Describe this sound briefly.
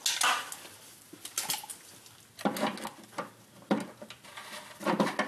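Large metal pliers clinking, knocking and scraping against a new screw-in water heater heating element and the heater's metal access opening as the element is threaded in and tightened.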